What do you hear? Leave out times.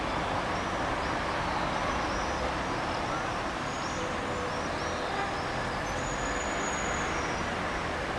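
Steady outdoor background rumble, like distant road traffic, with faint high chirps repeating throughout.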